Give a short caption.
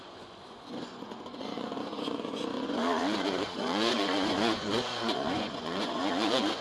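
Suzuki RM250's single-cylinder two-stroke engine revving hard and backing off again and again while the motocross bike is ridden.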